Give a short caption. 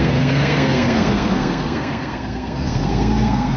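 Expressway traffic going past: several vehicles' engines and tyres swell and fade in turn.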